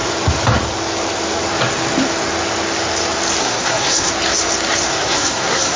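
Rau móp and garlic frying in a pan: a steady sizzle with scattered crackles in the second half, over a constant low hum. A few sharp knocks come about half a second in.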